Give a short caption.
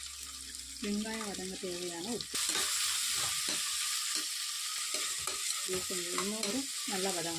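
Sliced onions and green chillies frying in hot oil in an aluminium pressure cooker, hissing and sizzling, while a metal slotted spoon stirs and scrapes against the pot. The sizzle drops away and returns several times as the food is turned.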